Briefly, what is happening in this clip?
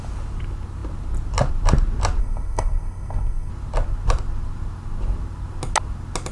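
Scattered sharp clicks of a computer mouse, about nine in all.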